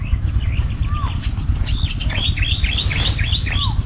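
Birds calling: a quick run of about eight down-slurred chirps in the second half, and a separate short arched whistle about a second in and again near the end, over a steady low rumble.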